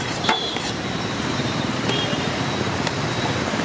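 Steady road traffic noise with a sharp click about half a second in and a couple of fainter ticks later.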